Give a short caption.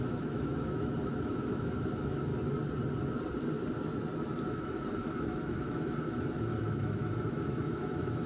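Chinese 5 kW diesel air heater's exhaust running with a steady low rumble and a faint high whine. The heater is in its full-power start mode and smoking heavily, which the owner takes as a sign that something has gone wrong with it.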